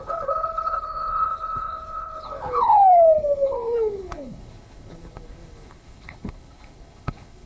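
A long animal call: one held note for about two and a half seconds, then a louder glide that falls steadily in pitch and dies away about four and a half seconds in. A few faint clicks follow.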